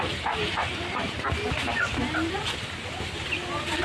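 Chickens clucking faintly: a quick run of short clucks in the first two seconds, then a few scattered calls.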